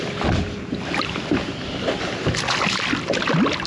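An angler on a bass boat's deck landing a hooked spotted bass at the side of the boat: a dull thump about half a second in, then a run of short clattering, splashy sounds near the end as the fish is brought to the gunwale.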